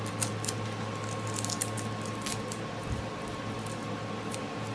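Light crinkling and rustling of a diamond-painting canvas being unrolled and handled, with scattered small crackles over a steady low hum.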